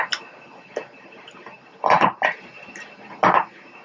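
Cooked crab shell being pried apart and picked by hand: scattered small cracks and wet clicks, with two louder cracks about two and three and a half seconds in.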